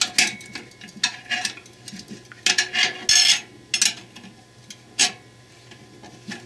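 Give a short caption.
A large screwdriver prying a large-diameter steel snap ring out of its groove in an aluminium Ford E4OD transmission case: irregular metallic scrapes and clinks of metal on metal.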